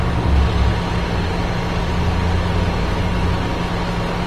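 Car running, heard from inside the cabin: a steady low rumble with a constant hum.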